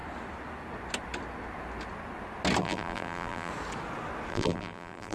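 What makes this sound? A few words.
car bonnet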